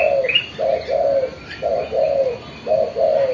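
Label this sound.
dove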